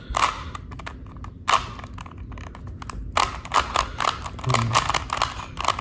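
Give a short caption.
Plastic 3x3 Rubik's cube being turned by hand: irregular sharp clicks as its layers turn and snap into line.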